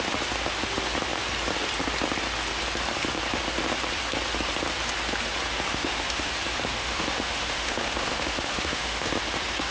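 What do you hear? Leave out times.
Heavy rain falling steadily, a dense hiss of drops with many individual drops pattering on surfaces.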